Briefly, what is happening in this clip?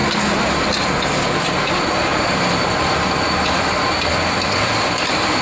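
Metal spatula clinking and scraping against a steel wok at irregular intervals as noodles are stir-fried over a gas burner, with the burner's steady hiss underneath.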